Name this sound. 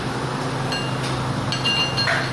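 palette knife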